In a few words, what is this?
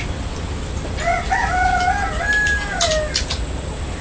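rooster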